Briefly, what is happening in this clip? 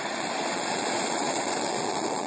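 Storm-surge waves breaking and washing up a sandy beach.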